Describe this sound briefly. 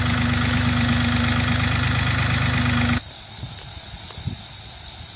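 Tractor front-end loader's engine running steadily as it drives.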